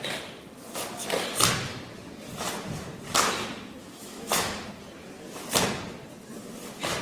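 Sharp snaps of karate uniforms and thuds of bare feet on the mat as three performers strike and step together through Matsumura Bassai kata, each move in unison. About eight cracks come at irregular intervals of roughly a second, echoing in the hall.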